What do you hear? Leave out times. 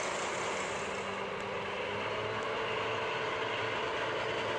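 DR class 228 (V180) diesel-hydraulic locomotive running under power: a steady engine drone with a high whine.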